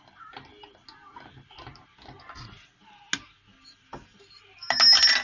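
Light clicks and handling at a drill press chuck as a steel twist drill bit is taken out. About four and a half seconds in comes a loud ringing metallic clink, with a second shorter clink near the end.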